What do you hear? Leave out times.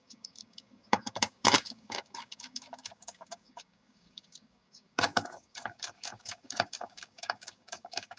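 Hand screwdriver driving screws into a laptop's plastic bottom cover.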